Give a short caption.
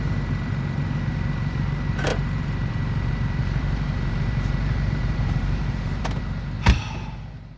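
Car engine idling steadily.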